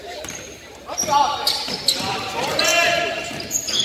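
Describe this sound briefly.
A basketball being dribbled and bouncing on a hardwood gym floor, a string of short knocks, with players' and spectators' voices shouting and echoing in the large gym.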